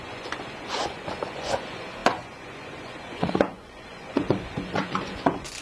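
Cardboard packaging being handled: the printed sleeve sliding off the inner brown box, then the box set down on a wooden table and picked up again. It comes as a series of short scrapes and knocks, the sharpest about two and three and a half seconds in.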